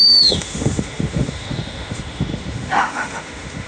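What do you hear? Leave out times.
Flock of domestic pigeons flapping their wings as they are flown from a rooftop.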